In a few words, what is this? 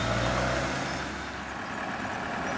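engine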